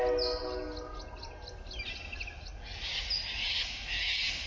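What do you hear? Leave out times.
Sulphur-crested cockatoos screeching.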